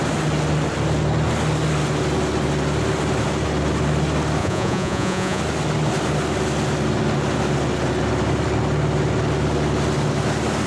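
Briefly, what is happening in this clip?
Long-tail boat's engine running steadily at cruising speed, loud and close as heard from on board, with water rushing past the hull.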